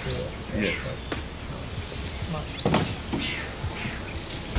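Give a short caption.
Steady high-pitched insect trill with faint bird notes.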